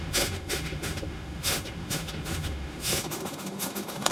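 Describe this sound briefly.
Hands squeezing and pressing crunchy slime, giving an irregular run of crackling, popping clicks.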